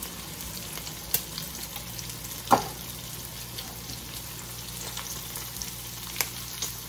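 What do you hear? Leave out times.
Bacon frying in a cast iron skillet.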